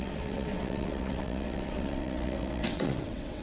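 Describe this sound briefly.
Cabin of an SMRT C651 metro train slowing into a station.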